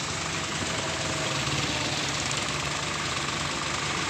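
Tractor diesel engine running steadily on the road, a dense low rumble with road noise over it.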